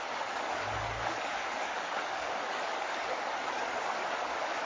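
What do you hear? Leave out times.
Steady rushing of running water, like a stream, without a break.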